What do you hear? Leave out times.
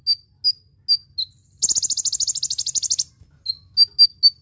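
A cinereous tit sings three bouts of repeated high whistled phrases.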